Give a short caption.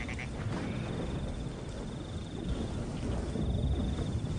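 Thunder rumbling over rain.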